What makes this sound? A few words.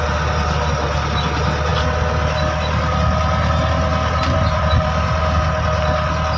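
tractor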